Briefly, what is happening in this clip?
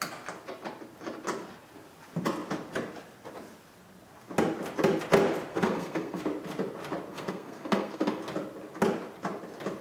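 Clicks and knocks of hand work on a car's front bumper cover and fender as they are fitted back into place.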